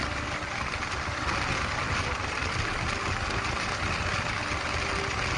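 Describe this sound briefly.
Motorcycle engine running steadily at cruising speed, under a constant rush of wind and road noise with no sudden changes.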